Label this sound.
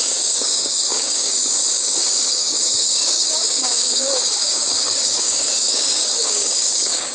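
insects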